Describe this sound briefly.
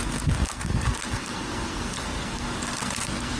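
GAN 356 X magnetic speedcube being turned quickly during a solve: quick plastic clicks and clacks of the layers snapping round, in two clusters.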